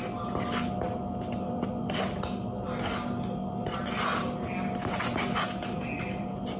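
A utensil scraping and tapping inside a styrofoam cup of seasoned flour. A few sharp clicks are heard, and a longer scratchy rustle comes about four seconds in, over a steady low hum.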